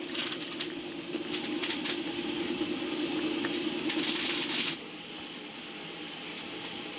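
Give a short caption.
Cats eating wet food from ceramic bowls: repeated short bursts of chewing and licking, with a few light clinks against the bowls.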